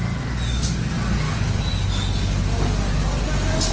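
Steady low mechanical hum with a faint hiss from air-driven equipment running: the pneumatic agitator turning in the paint tank.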